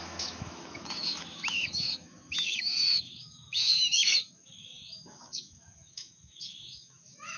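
Young white-bellied sea eagle giving high-pitched food-begging calls: a quick run of chirping cries, loudest about four seconds in, then fainter, shorter calls.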